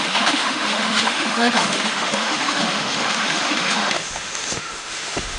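Shallow rocky stream trickling, with hands scooping and splashing water. About four seconds in it cuts to a quieter stretch of faint steps through long grass.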